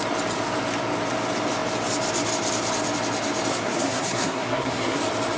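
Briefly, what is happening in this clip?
Used 2000-grit sandpaper rubbed lightly back and forth over the chrome-like coated parts of a Victorinox Deluxe Tinker pocket knife: a steady scratchy rubbing with small ticks, over a constant background hum.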